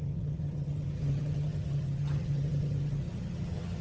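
Twin-turbocharged Infiniti G35's 3.5-litre V6 running steadily at idle. It is running properly on its Walbro 485 fuel pump through the newly wired relay, having started first try.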